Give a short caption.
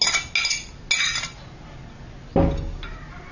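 A metal fork scraping and tapping mashed banana off a glass plate into a stainless steel bowl.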